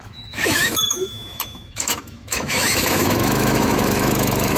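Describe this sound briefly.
A Predator small gas engine.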